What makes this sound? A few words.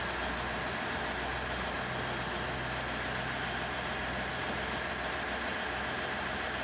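diesel railcar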